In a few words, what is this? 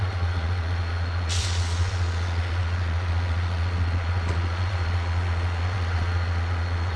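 diesel locomotive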